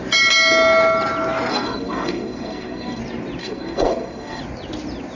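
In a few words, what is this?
rooster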